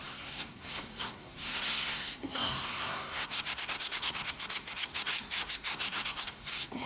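Scrubbing strokes on the surface of old stucco marble as it is washed clean. There are a few slow, uneven strokes first, then from about halfway a fast, even back-and-forth of roughly six strokes a second.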